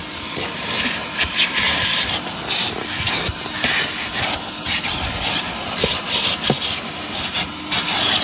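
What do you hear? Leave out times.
1969 Electrolux Model 1205 vacuum cleaner running, its crevice tool rubbing and scratching irregularly over car carpet as it sucks up dirt.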